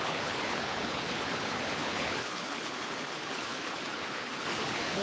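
Mountain stream rushing over a bare rock slab into a pool: a steady, even rush of water.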